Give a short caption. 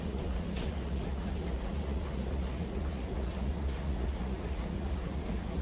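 TSS Earnslaw's triple-expansion steam engines running, a loud, steady rumble of reciprocating machinery with an even, rattling beat.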